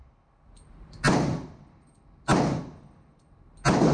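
Three pistol-calibre shots from a Glock 31 (.357 SIG) fired from a CAA Micro Conversion Kit carbine, about a second and a quarter apart, each a sharp crack with a short echoing tail in an indoor range lane.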